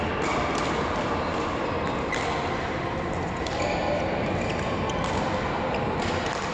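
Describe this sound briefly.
Badminton rally.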